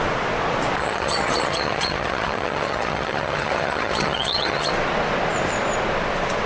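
Small birds chirping, with short high calls scattered through and a quick run of chirps about halfway, over a steady rushing background hiss.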